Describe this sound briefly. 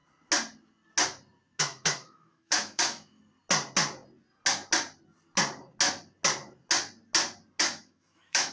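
Toddler beating a child's toy drum kit with sticks.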